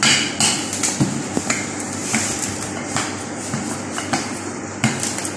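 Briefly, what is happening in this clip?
A rolling pin working a sheet of dough on a stainless-steel worktop, with irregular knocks and clatters as the pin and dough hit the metal, over a steady low hum.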